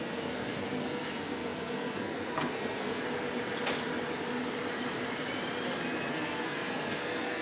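Steady drone of the running 1959 IBM 1401 mainframe and its peripherals: cooling fans and blowers with a low, even hum, broken by a few sharp clicks.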